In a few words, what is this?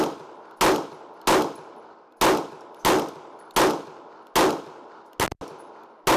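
gunshot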